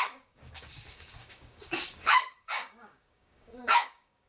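Dog barking in short, sharp barks, about six of them: two close together near the start, the rest spread over the next few seconds. This is play barking, with a puppy pestering an older dog.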